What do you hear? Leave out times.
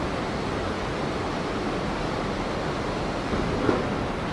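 Steady background hiss of room tone.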